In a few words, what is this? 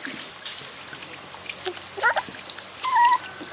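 puppy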